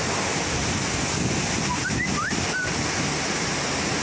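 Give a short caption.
Heavy rainstorm with strong wind: a loud, steady rush of rain and gusting wind, with wind buffeting the microphone.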